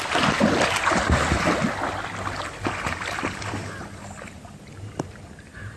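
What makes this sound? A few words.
splashing water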